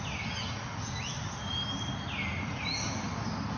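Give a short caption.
Birds calling: a scatter of short, high whistles that each slide steeply down in pitch, some ending on a brief held note, over a faint steady low hum.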